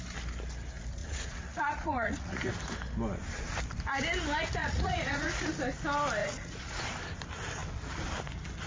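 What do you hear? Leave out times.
A shovel chopping into garden soil and roots: scattered sharp strikes.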